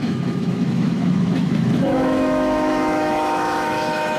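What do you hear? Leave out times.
Diesel locomotives of a BNSF freight train rumbling past at close range.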